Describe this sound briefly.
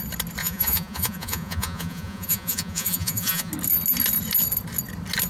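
A bunch of keys jangling and clinking against a stainless steel lever trim lock as it is handled, in scattered sharp metallic clicks, over a steady low hum.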